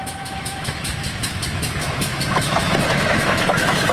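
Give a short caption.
Steam train sound fading up from quiet.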